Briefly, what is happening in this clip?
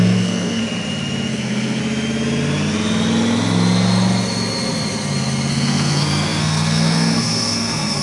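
Twin-turbocharged Ford Mustang engine running under load on a chassis dyno, its rear tyres spinning the rollers, loud enough that onlookers cover their ears. Engine speed builds slowly and steadily, with a high whine climbing in pitch throughout.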